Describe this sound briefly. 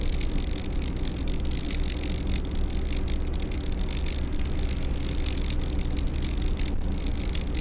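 Steady road and engine noise of a vehicle at highway speed, heard from inside the cabin.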